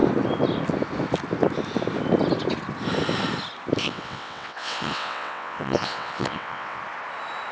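Wind gusting on the microphone with uneven rustling and knocks, and a few short bird chirps now and then.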